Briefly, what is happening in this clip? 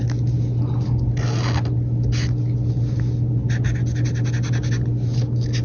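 Mr. Sketch chisel-tip felt marker scratching across paper in short, irregular strokes while colouring in shapes, over a steady low hum.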